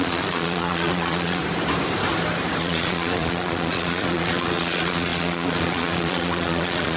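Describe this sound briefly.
Vertical pouch-packing machines running steadily: a constant hum with rapid, irregular clicking and clatter.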